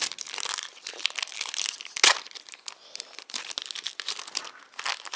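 Foil Pokémon booster pack wrapper being torn open by hand, crinkling and crackling, with one loud sharp crackle about one and a half seconds in.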